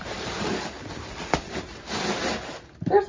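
Tissue paper and a plastic bag rustling and crinkling as they are handled, with a sharp click about one and a half seconds in.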